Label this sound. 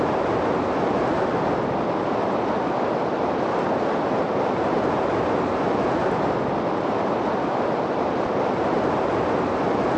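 noise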